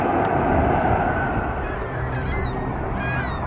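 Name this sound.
goose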